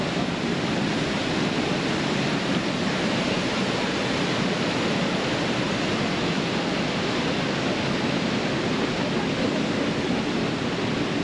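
Manavgat Waterfall's wide, low cascade and the white-water river below it: a steady, loud rush of falling water.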